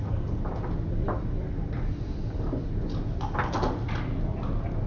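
Steady low room hum with a few light knocks and clicks, one about a second in and a small cluster about three and a half seconds in.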